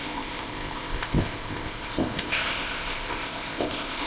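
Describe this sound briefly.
Jerk chicken sizzling on a grill grate as it is basted with sauce from a brush.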